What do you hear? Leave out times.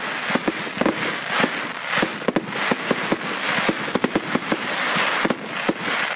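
Fireworks display with white crackling stars and ground fountains: a dense, unbroken crackle of many small rapid pops.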